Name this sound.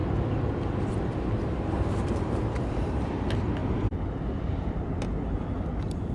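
ship engine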